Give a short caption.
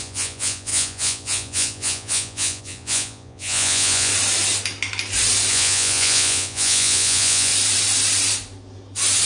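Aerosol can of silver spray paint spraying with a steady hiss.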